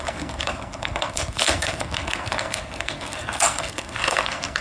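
Plastic toy packaging crinkling as it is worked open, in irregular sharp crackles, the loudest about one and a half seconds in and again about three and a half seconds in.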